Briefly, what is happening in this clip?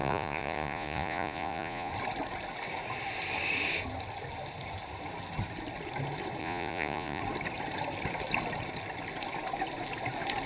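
Underwater sound heard through a camera housing.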